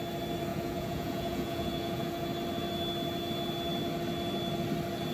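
Electric blower running steadily as it inflates a vinyl bounce house: a constant rush of air with a steady motor hum.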